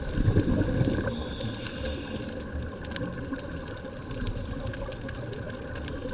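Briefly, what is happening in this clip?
A scuba diver breathing through a regulator, heard underwater.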